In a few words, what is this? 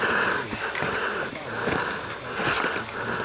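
breathing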